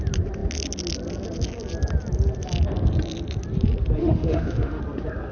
Sound effects > Human sounds and actions
chew crispy fried potato